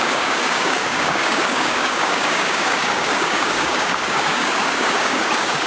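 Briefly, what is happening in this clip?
Small stream rushing and splashing over a short rocky drop: a steady, loud rush of water.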